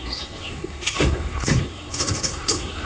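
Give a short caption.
Birds chirping.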